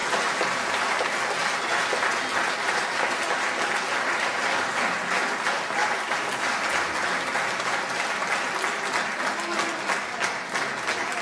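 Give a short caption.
Audience applauding.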